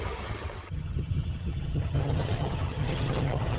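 A steady rushing hiss of wind and water. About a second in it cuts abruptly to a heavy low rumble of wind buffeting the microphone on a moving vehicle, with scattered knocks and rattles.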